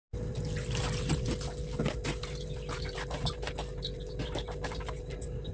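Hands rinsing and squeezing chopped banana flower pieces in water in an aluminium bowl: faint sloshing and trickling with small irregular clicks and splashes.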